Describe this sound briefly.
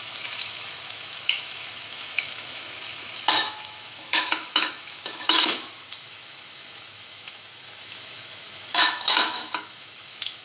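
Split chickpea fritters sizzling steadily in hot oil in a pan.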